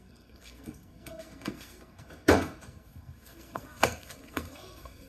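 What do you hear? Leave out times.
A few sharp knocks and clatter.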